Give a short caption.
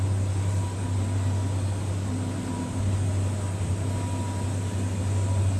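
Twin Caterpillar 3116 inline-six turbo-diesels (350 hp each) of a 32-foot Phoenix boat running at cruising speed: a steady low drone that swells and eases slightly, with a faint steady whine over it and a rush of wind and water.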